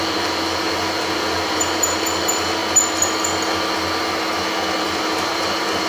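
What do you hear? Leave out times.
Harrison 140 lathe running at steady speed, its motor and headstock giving an even hum, while a reamer is fed into a spinning phosphor bronze bush.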